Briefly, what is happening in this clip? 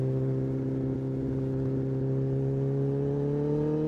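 Kawasaki ZX-14R motorcycle's inline-four engine under way.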